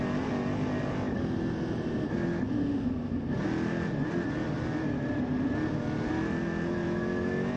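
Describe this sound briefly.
Crate Late Model dirt race car's V8 engine at race pace, heard from inside the cockpit.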